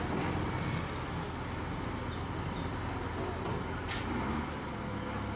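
Hydraulic excavator's diesel engine running steadily, with a change in its low hum near the end.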